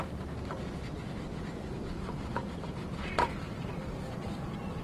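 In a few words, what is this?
spray bottle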